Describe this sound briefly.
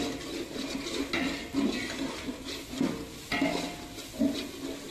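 Onions and chillies frying in a large aluminium pot with a steady sizzle.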